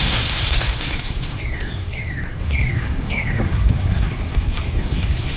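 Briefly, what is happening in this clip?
Aluminium foil crinkling and rustling as it is peeled open from around a roasted chicken.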